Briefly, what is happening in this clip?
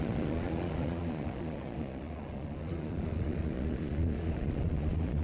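Sea waves washing onto the beach, with wind buffeting the microphone.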